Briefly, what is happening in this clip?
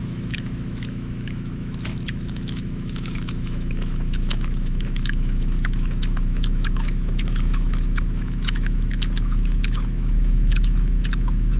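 Grilled mantis shrimp shells being cracked and peeled by hand and chewed.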